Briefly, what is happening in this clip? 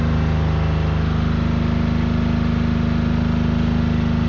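Powerzone PDG 8700SS silent-type diesel generator running steadily at constant speed.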